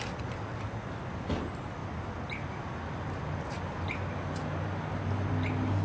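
Yamaha YZF-R1 crossplane-crank inline-four idling through its Yoshimura exhaust: a steady low hum that swells slightly near the end. A single sharp click about one and a half seconds in, and a few faint high chirps.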